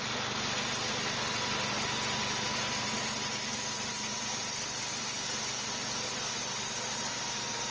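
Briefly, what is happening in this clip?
Small gas engine of a portable bandsaw mill running steadily while the band blade cuts lengthwise through a white ash log.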